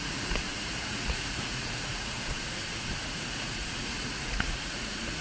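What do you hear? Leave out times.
Steady rush of a waterfall's falling water heard close up, with a few brief sharp taps on top.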